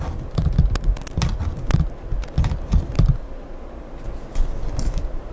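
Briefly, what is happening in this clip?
Irregular crackling clicks and low thumps from a camcorder's external microphone as its coiled cable is moved by hand. This is cable handling noise getting into the recording.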